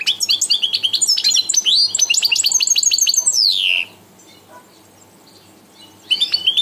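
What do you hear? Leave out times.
European goldfinch singing.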